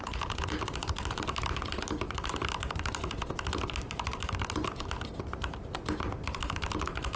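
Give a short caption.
Typing on a mechanical keyboard fitted with Everglide Aqua King linear switches (67 g, polycarbonate housing and stem, factory-lubed) on a polished brass plate: a continuous stream of muted keystrokes, broken by a few short pauses.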